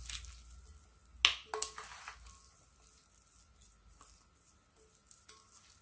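Wooden spatula mixing seasoned pollock roe in a glass bowl: soft stirring with a few sharp clicks of the spatula against the glass. The two loudest clicks come close together about one and a half seconds in, each with a brief ring.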